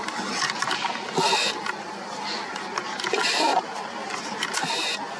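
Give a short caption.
Handling noise on a camera: a few sharp clicks.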